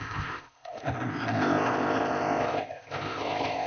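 Electric sewing machine stitching, its motor and needle running steadily, stopping briefly about a second in and again about three seconds in.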